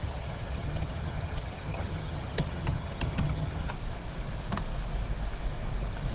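Computer keyboard keystrokes and mouse clicks, sparse and faint, with a sharper click just after the start.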